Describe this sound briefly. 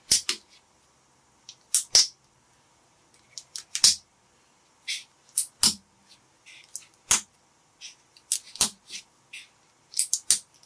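Small plastic building bricks clicking as they are pressed and snapped together by hand.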